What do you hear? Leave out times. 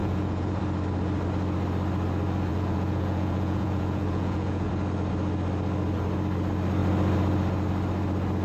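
Caterpillar 3406B diesel of a cabover Peterbilt running steadily at highway speed, a deep, even drone.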